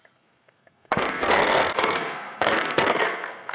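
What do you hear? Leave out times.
Rapid .22 rimfire rifle shots at steel targets, mixed with the clang of plates being hit.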